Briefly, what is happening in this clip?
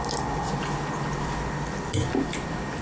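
Close-up eating sounds of a person chewing a mouthful of spaghetti.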